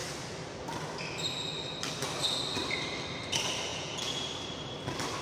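Doubles badminton rally in a large hall: rackets striking the shuttlecock and players' footfalls, with several short high squeaks of court shoes on the floor.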